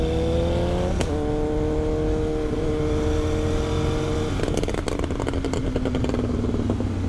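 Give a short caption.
Honda NC 750's parallel-twin engine pulling up through the revs.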